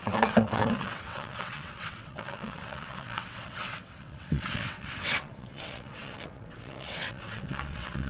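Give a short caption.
Hands rubbing and scrubbing the wet, long hair of an animal hide on a concrete floor, irregular rustling and scraping with small knocks, as the matted hair is worked loose.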